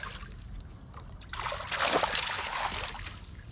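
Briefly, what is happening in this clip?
Hooked bass splashing at the water's surface beside the boat as it is scooped into a landing net.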